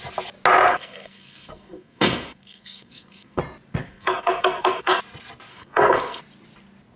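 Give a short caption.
Kitchen prep sounds: a chef's knife cutting and chopping on a wooden board.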